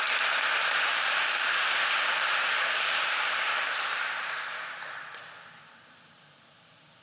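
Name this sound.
applause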